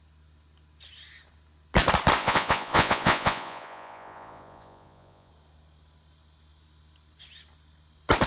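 Two volleys of rapid pistol fire from several shooters at once, each volley a quick string of overlapping shots lasting about a second and a half, the first followed by a fading echo. The shots come as double taps on two targets per shooter.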